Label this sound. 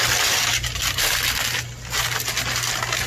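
plastic packaging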